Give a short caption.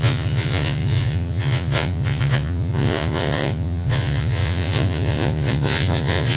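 Scissors cutting paper: a long, faint run of small snips and rustles of the sheet as a drawn shape is cut out.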